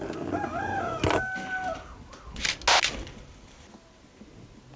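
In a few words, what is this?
rooster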